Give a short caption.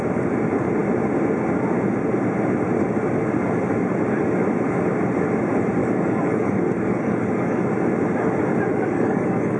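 Steady cabin roar of a Boeing 767-400ER climbing out after takeoff: its wing-mounted General Electric CF6 turbofans at climb power, heard through the cabin wall just behind the engine, mixed with rushing airflow. The noise holds an even level throughout.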